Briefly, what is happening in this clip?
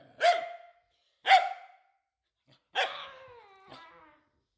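Husky puppy barking protectively in short, high, pitched barks that come in groups of one to three.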